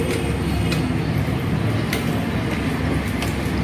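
Steady low background rumble, with a few faint clicks and clinks as a hand works a spice marinade into rohu fish steaks on a ceramic plate.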